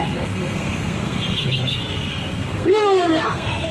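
Steady street traffic noise with a brief, faint vehicle horn near the middle. About three seconds in, a woman's raised voice on the microphone rings out with falling pitch.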